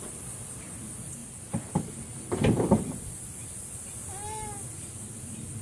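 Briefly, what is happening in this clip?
A few scattered clicks.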